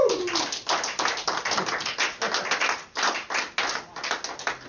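Small audience applauding at the end of a piece, the clapping thinning to a few scattered claps near the end.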